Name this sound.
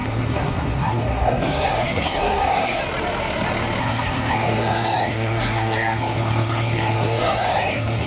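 tractor engine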